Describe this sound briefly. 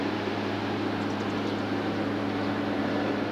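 Boeing 747-400's four jet engines spooling down as the airliner slows on the runway after landing: a broad steady roar with a whine that falls slowly in pitch.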